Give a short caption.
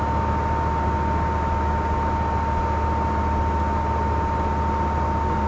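Steady hiss and electrical hum with a constant high-pitched tone, the background noise of the recording, with a faint click or two.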